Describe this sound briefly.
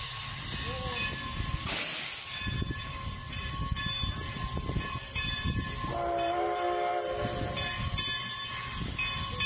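Steam locomotive moving slowly under steam, with a steady hiss of escaping steam.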